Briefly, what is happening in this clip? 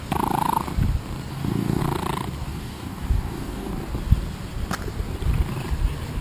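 British Shorthair cat purring steadily close to the microphone.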